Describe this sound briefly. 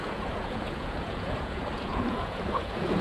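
Sea waves washing against rocks, with wind rumbling on the microphone.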